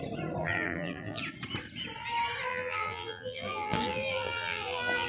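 Many birds chirping and calling over one another, short whistled notes and glides, with a few sharp clicks mixed in.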